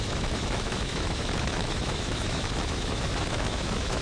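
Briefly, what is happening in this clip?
Open-cockpit biplane in flight, heard from the cockpit.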